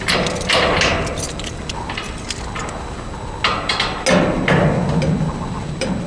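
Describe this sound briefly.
Rustling and clinking handling noise.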